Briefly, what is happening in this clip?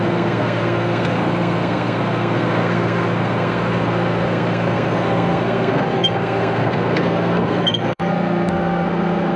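John Deere 120 excavator's diesel engine running steadily as the machine is tracked onto a lowboy trailer.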